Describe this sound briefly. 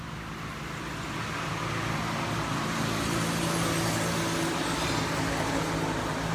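A motor vehicle's engine passing nearby.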